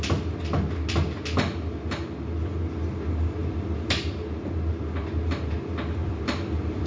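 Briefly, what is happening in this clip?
Scattered clicks, taps and knocks of a door sweep strip and its packaging being handled and marked, over a steady low hum.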